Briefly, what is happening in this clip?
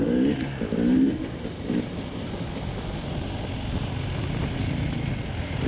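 Motorcycle engine being ridden hard, its revs rising and falling again and again with throttle surges and gear changes.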